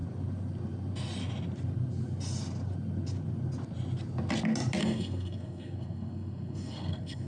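Felt-tip whiteboard marker drawing short strokes on paper along a plastic ruler, a brief scratchy swipe at a time. About four and a half seconds in, a cluster of sharp clicks as the plastic ruler is moved and set down on the table.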